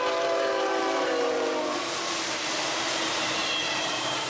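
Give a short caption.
Union Pacific freight locomotive's multi-note air horn sounding a long blast, a short blast and another long blast as the train approaches.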